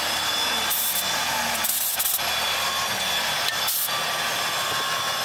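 CNC milling machine (MAHO MH400E) running steadily as its end mill cuts aluminium under flood coolant. Over it come short bursts of compressed air from a blow gun clearing chips from the cut, about a half, one and a half and three and a half seconds in.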